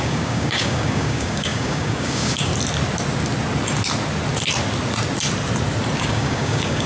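Close-miked mouth sounds of chewing a bite of syrup-soaked lemon ricotta pancake, broken by about eight sharp, short clicks spread through the stretch.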